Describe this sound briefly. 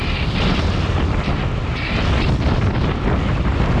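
Wind buffeting a bike-mounted camera's microphone on a road-bike descent: a loud, steady rumble heaviest in the low end.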